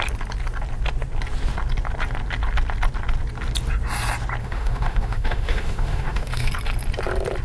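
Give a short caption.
A person chewing and eating, with scattered short clicks and taps, over a steady low hum.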